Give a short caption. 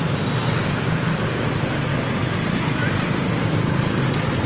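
Outdoor ambience.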